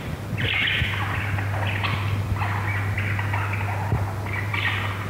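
Budgerigars chirping and chattering softly in short scattered bursts, the strongest about half a second in, over a low steady hum.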